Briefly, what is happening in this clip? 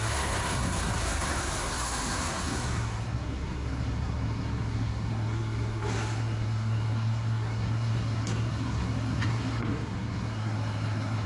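Wood-Mizer band sawmill: its engine runs steadily while the band blade cuts lengthwise through a log cant.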